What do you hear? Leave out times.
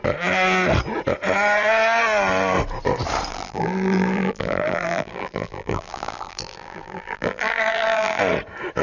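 Spotted hyenas giggling.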